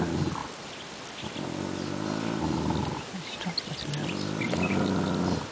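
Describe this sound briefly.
Lions growling at a buffalo kill.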